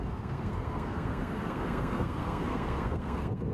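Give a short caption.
Steady road-vehicle and traffic noise with wind buffeting the microphone.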